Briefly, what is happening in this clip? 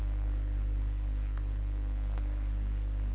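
Steady electrical mains hum with hiss from the recording microphone, with a few faint ticks.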